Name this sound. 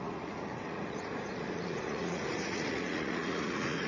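traffic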